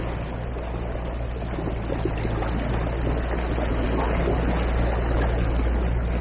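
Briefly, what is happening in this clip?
A MacGregor 26X sailboat under way on its outboard motor: the motor runs with a steady low hum while water rushes along the hull.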